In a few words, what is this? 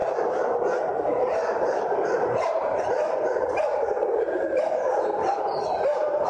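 dog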